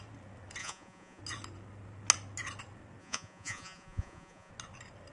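A metal spoon clinking and scraping faintly against a ceramic bowl as pieces of pempek are stirred in their sauce: about eight short, irregular clicks and brief scrapes.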